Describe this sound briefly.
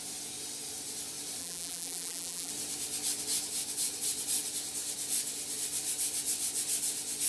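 Pressure cooker on a gas burner building pressure: a steady hiss that grows slowly louder.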